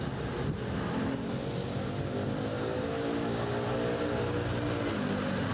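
A motor vehicle's engine running on the road, its pitch rising and falling over several seconds, under a steady rushing road and wind noise.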